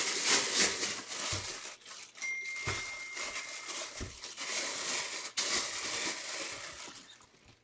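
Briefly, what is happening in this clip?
Thin plastic bag crinkling and rustling as it is handled.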